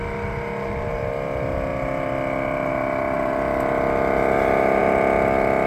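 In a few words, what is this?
AC compressor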